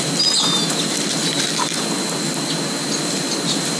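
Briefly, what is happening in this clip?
Mourning doves pecking seed from a plastic dish: an irregular scatter of sharp clicks and taps. A few short, high two-note chirps from a small bird come now and then, over a thin steady high tone.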